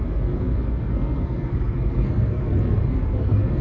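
Steady road and tyre rumble heard from inside a Toyota Prius cruising on the highway, deepest at the low end and even throughout.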